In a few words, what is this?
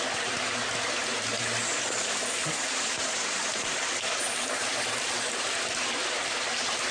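brook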